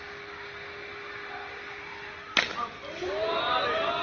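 One sharp crack of a cricket bat striking the ball about two and a half seconds in, followed by several people shouting and calling out at once.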